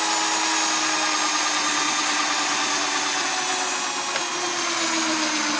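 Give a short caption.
Cordless drill with a step drill bit boring into a steel amplifier chassis.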